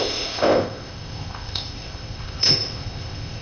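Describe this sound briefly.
A few scattered knocks and clinks of a glass jar and a plastic mixing bowl being handled on a kitchen counter and shelf.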